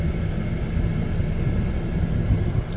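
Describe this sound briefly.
A car in slow, stop-and-go traffic, heard from inside the cabin: a steady low rumble of engine and road noise.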